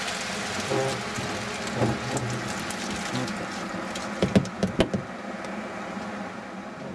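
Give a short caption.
Onions and garlic frying in olive oil in a large aluminium stockpot as cut tomatoes are tipped in.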